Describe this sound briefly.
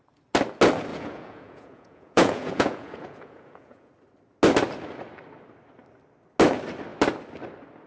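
Fireworks going off shot after shot.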